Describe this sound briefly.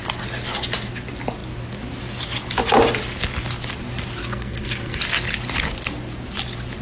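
Trading cards being handled and sorted on a table: faint scattered clicks and rustles.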